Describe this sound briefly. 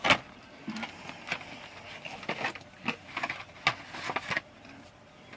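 Packaged die-cast toy cars being handled: a run of irregular clicks, taps and light rustling.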